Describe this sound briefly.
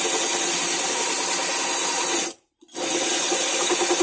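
Compact power drill running a glass hole saw into a glass jar: a steady motor whine with a gritty grinding scrape of the bit on the glass.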